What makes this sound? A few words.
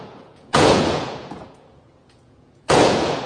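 rifle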